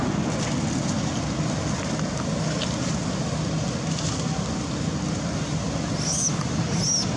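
Two short high-pitched squeals from a baby macaque near the end, over a steady low background rumble.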